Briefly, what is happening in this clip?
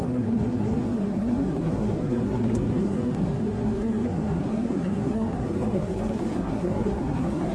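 Boeing 737-800 landing roll heard from inside the cabin over the wing.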